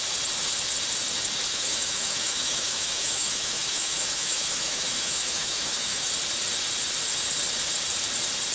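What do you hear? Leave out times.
Steady hissing noise with no rhythm or pitch.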